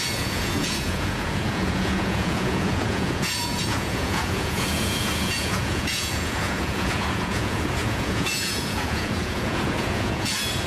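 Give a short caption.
Loaded coal hopper cars rolling past close by.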